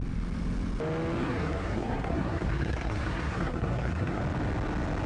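Sport bike engine running hard, its pitch climbing slowly as the bike accelerates, under loud, steady wind rush. The engine note changes suddenly about half a second in.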